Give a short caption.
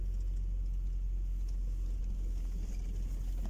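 Steady low rumble of a car's engine and tyres, heard from inside the cabin while driving along an asphalt road.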